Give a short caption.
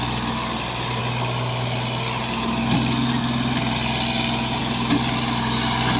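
Diesel tractor engine running steadily under load as it pulls a heavily loaded sugarcane trolley.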